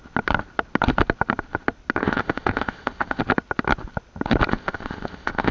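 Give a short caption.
Irregular crackling and rubbing noise on a handheld action camera's microphone, coming in uneven clusters with a few quieter gaps, over a faint steady high-pitched tone.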